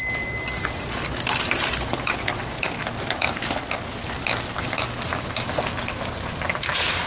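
A small handlebar bicycle bell dings once, ringing out over about a second. Then come scattered, irregular faint clicks and crackles as the small bikes roll off over rough asphalt.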